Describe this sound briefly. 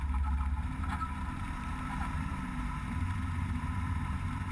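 Cummins 6CTA8.3 inline-six turbo diesel of an M923A2 5-ton 6x6 military truck running steadily as the truck drives over dirt, heard from a camera on the outside of the cab door, with a deep rumble and occasional knocks and rattles.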